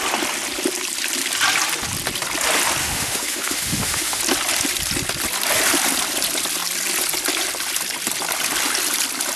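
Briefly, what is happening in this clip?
Shallow water running and trickling steadily down a plastic-sheet chute into a plastic crate, with irregular splashing.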